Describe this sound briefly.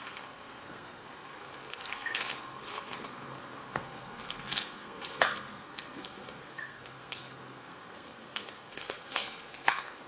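Subway sandwich paper wrapper crinkling and rustling as the sandwich is unwrapped and handled. The sound comes as many short, sharp crackles scattered irregularly throughout.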